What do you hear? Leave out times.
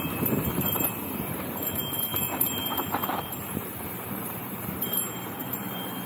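Mountain bike being ridden on a dirt trail: tyre and wind noise, with a thin high ringing tone that comes and goes several times.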